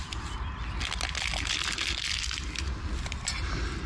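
Instant coffee sachets being opened and emptied into stainless steel camp cups: a crinkling, crackling patch of packet and pouring powder starting about a second in and lasting over a second.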